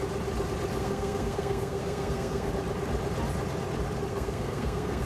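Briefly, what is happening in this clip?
Airboat engine and propeller running steadily, a loud continuous drone with one strong steady hum over a low rumble.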